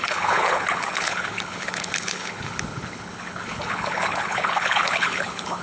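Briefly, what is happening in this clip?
Small wavelets of the calm Baltic Sea lapping and trickling among shoreline rocks, with little splashes and drips.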